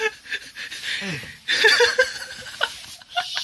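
Stifled, breathy laughter and snickering in short bursts.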